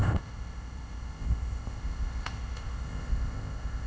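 A single crisp click of a 7-iron striking a golf ball for a low bump-and-run chip, about two and a half seconds in, over a steady low outdoor rumble.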